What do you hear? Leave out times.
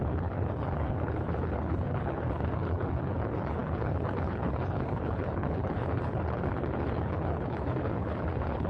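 Steady noise of heavy multi-lane highway traffic, with cars and vans passing continuously and their tyres and engines blending into one even rush.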